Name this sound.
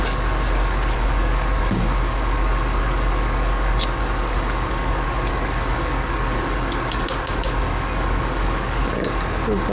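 fan hum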